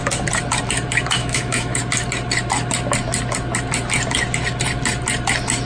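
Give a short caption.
Fork beating eggs in a white ceramic bowl.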